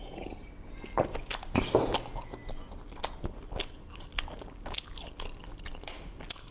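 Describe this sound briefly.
Close-miked chewing of crunchy food.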